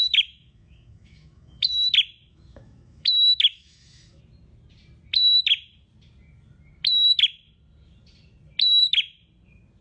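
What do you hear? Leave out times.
Ashy tailorbird (prenjak semi) calling.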